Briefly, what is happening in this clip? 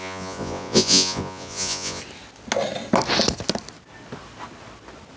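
Handling noise from a phone camera held against a cotton t-shirt: fabric rubbing over the microphone and scattered knocks and bumps.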